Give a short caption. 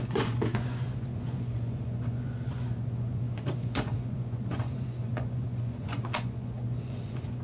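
Scattered small clicks and knocks of a laptop's plastic case and circuit board being handled as the motherboard is worked loose.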